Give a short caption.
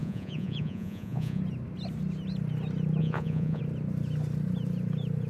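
Black bone chicken hen clucking while a brood of ducklings peeps.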